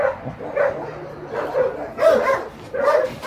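A dog barking repeatedly, roughly two short barks a second, louder in the second half.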